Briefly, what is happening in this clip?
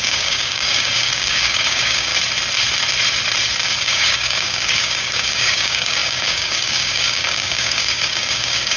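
Stick (shielded metal arc) welding arc from a 7018 electrode running a vertical-up bead on steel plate: a steady, unbroken sizzle and crackle.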